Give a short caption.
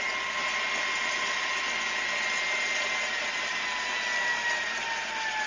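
Gen 3 Toyota Prius transaxle spinning on the bench, driven through its MG2 electric motor by an inverter: a steady whine over a rushing mechanical noise.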